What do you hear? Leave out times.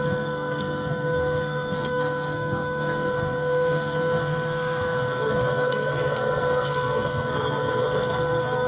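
Yamaha F250 outboard's electric fuel pump, cycled from a diagnostic computer with the engine stopped, pushing fuel through the vapor separator tank and out a sampling hose to flush water from the fuel system: a steady whine.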